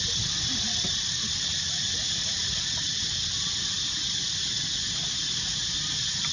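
Insects buzzing in a steady, high, unbroken drone, with a low, even hum beneath.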